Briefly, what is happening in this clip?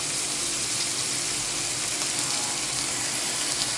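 A pan of sucuk frying, a steady sizzle.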